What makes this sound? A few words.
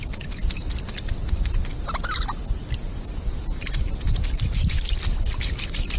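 bird bathing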